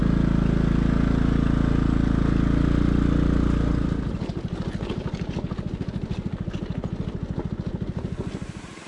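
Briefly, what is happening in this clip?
Honda PS250 scooter's single-cylinder engine running as it rides slowly along a gravel road.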